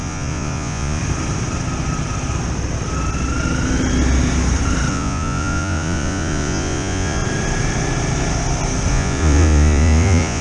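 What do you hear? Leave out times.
Small sport motorcycle engine running on the move, its pitch rising and falling as it accelerates and eases off, with wind buffeting the microphone.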